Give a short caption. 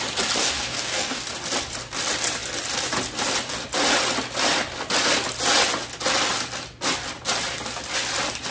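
Foil slow-cooker liner crinkling and rustling as it is unfolded and pressed into the cooker's pot, in dense crackly bursts.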